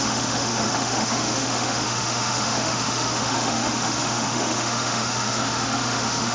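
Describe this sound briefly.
Wells Model 1200 automatic horizontal band saw running dry at slow blade speed, cutting bar stock at a low feed rate: a steady mechanical running sound with a low motor hum.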